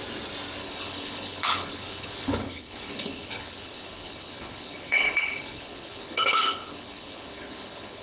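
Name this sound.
glass cups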